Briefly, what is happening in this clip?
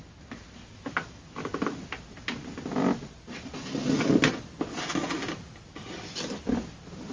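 Sheet of 80 g/m² A4 paper being folded and smoothed by hand.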